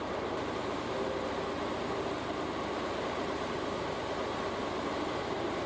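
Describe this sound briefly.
DE10 diesel-hydraulic locomotive standing with its engine idling, a steady drone.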